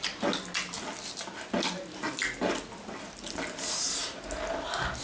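Close-miked wet eating sounds: chewing and lip smacks, with fingers squishing rice into a pork and axone curry on a plate. It is a run of short clicks and squelches, with a brief hiss about three and a half seconds in.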